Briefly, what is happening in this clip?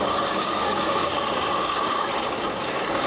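Two corded table saws running flat out as they drive a home-made trike across concrete: a loud, steady motor whine over a dense grinding noise.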